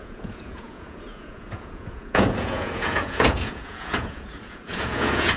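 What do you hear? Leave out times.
Corrugated tin roofing sheets being slid and set down over a wooden beehive box, scraping and clattering in three bursts.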